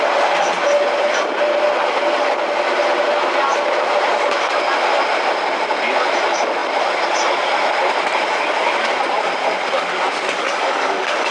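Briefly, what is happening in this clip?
Metre-gauge Brocken steam railway train running along the line, heard from on board.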